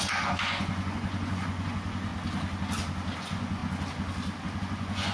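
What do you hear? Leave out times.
Sawmill engine idling steadily.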